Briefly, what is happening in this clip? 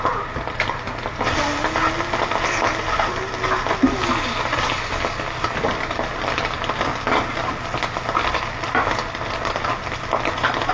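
Slices of SPAM sizzling and crackling as they fry in a skillet, with frequent sharp clicks and scrapes of a metal spatula turning them against the pan.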